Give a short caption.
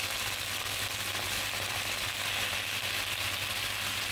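Sliced potatoes and button mushrooms sizzling steadily in hot oil in a frying pan, stirred now and then with a spatula, over a steady low hum.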